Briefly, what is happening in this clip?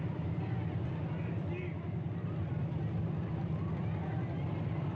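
Several demolition derby cars' engines running together in a steady drone.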